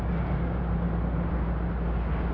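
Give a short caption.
Steady road and engine noise from a vehicle driving in traffic.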